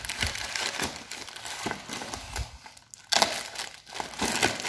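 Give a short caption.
Plastic courier mailer bag crinkling and tearing as hands slit it open with a razor blade and pull at it, in irregular stop-start rustles.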